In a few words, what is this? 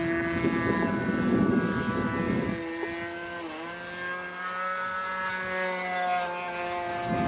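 model airplane engine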